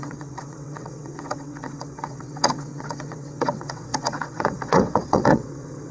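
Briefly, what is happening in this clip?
Irregular small clicks, taps and rattles of a plastic RV roof vent lid and its metal hinge bar being handled and screwed together with a hand screwdriver.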